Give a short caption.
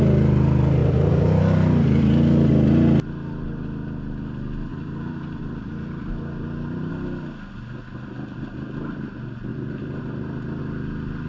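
Can-Am ATV engine revving hard and unevenly as the quad wades through a deep, muddy clay water hole, the pitch rising and falling with the throttle.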